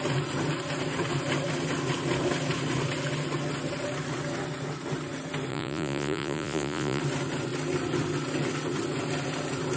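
Yardbird drum chicken plucker running: a steady motor hum as its spinning base plate tumbles a chicken against the rubber plucking fingers to strip the feathers.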